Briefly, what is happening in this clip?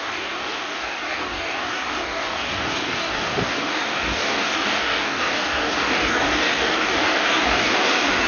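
Freight train hauled by an electric locomotive passing close by.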